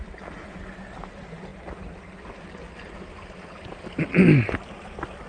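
Small rocky creek trickling softly and steadily. About four seconds in there is a brief, louder sound that falls sharply in pitch.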